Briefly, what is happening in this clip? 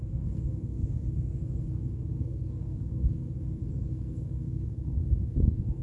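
A low, steady outdoor rumble.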